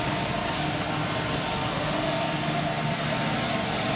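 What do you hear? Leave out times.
Small go-kart engines running around the track, their pitch rising and falling as the karts speed up and slow down.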